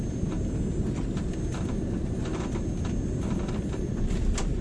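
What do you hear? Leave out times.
Jet airliner cabin noise during landing.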